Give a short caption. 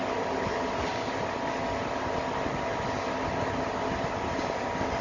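LG S09LS split air conditioner outdoor unit running steadily: the compressor and condenser fan give an even hum with a few held tones over a low rumble.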